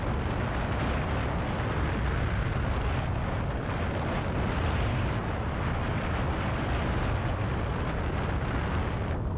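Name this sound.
wind noise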